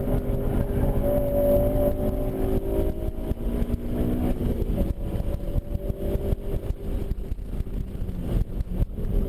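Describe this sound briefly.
Inside the cabin of a 2007 Honda Civic Si at track speed: its 2.0-litre i-VTEC four-cylinder engine revs up in long pulls, rising in pitch, and drops back between them, over steady road and wind noise.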